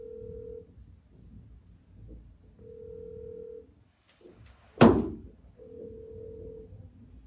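Telephone ringback tone heard through a phone's speaker: a steady beep about a second long, repeating every three seconds, three times, as a call rings unanswered. A little past the middle comes a single sharp thump, the loudest sound.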